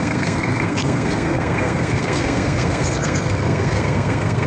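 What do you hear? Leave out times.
The engine of an off-road 4x4 runs steadily at low speed as the vehicle crawls down a muddy dirt slope. A few faint ticks are heard over it.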